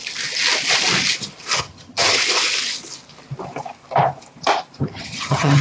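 Plastic shrink-wrap on a hockey puck rustling and crinkling as it is handled, in two stretches. Then come a few light knocks and one louder thump as things are put down into a plastic bin.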